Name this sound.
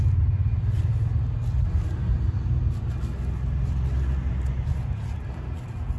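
rumble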